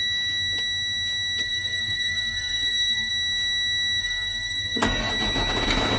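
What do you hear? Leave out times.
Freightliner dump truck's low air pressure warning buzzer.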